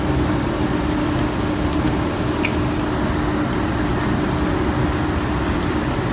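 Steady rushing noise with a constant low hum from a commercial gas grill burning with charcoal as yakitori skewers cook. A few faint crackles and ticks are scattered through it.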